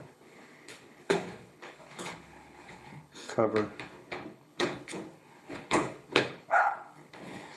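A metal PC-case side panel being set on and slid into place, with a string of sharp knocks and scrapes of metal on metal.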